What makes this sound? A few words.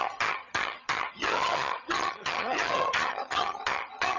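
chanting and clapping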